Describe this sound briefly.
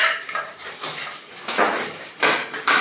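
Metal and plastic parts of a scooter wiring loom, including its chrome headlight and switch housings, clinking and clattering against each other and the concrete floor as the loom is laid out and handled.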